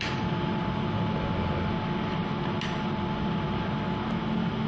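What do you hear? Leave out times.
Steady machine hum of a running ultrasound scanner.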